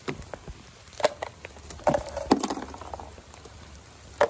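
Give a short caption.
Sharp plastic clicks, knocks and rattles of toy mini trash bins being grabbed, lifted and emptied into a plastic wastebasket.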